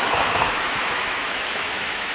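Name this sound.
waterfall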